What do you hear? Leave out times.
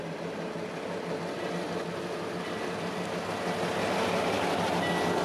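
Vintage open fire engine's petrol engine running as it drives up and passes close, growing steadily louder.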